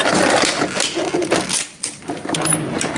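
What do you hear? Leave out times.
Pliers and side cutters working on old TV circuit boards: irregular clicks, snips and snaps, with boards and parts knocking and rattling in a plastic tub.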